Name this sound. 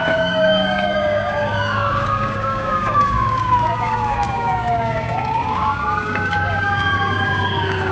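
siren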